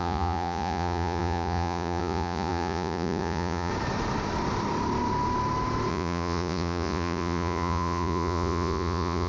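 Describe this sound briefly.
Rental go-kart engine heard onboard, running hard around the track, its pitch rising and falling with the throttle through the corners.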